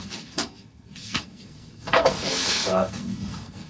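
A large cardboard shipping box being handled and turned on a cloth-covered table: a couple of light knocks, then about halfway through roughly a second of loud scraping and rustling as the box slides round.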